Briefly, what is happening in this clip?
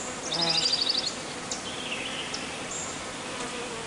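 Outdoor nature ambience: a steady rushing noise like running water, with scattered short bird chirps.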